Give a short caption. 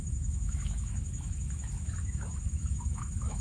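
Steady high insect chorus, a continuous finely pulsing trill of crickets or similar insects, over a low rumble.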